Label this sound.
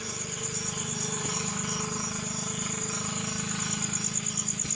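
crickets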